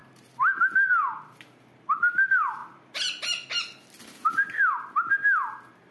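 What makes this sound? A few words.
parakeet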